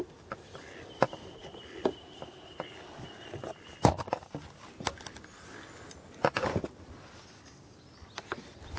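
Irregular knocks and clicks of fishing tackle being handled close to the microphone, the loudest about halfway through and a quick cluster a little later.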